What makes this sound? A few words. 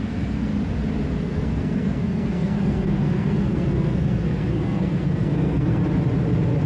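airplane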